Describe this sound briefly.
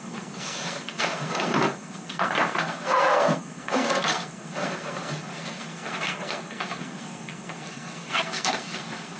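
Irregular clicks, taps and crinkles of clear plastic packaging being handled on a workbench, with a small plastic model truck picked up and set down.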